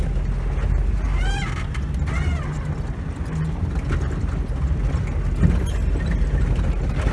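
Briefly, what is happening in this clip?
Soviet UAZ off-roader driving slowly along a rough gravel dirt track, its engine and running gear making a steady low rumble.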